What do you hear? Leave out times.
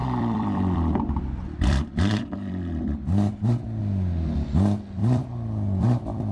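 BMW G80 M3's twin-turbo inline-six, fitted with an equal-length valved exhaust and free-flow downpipes, revving at a standstill.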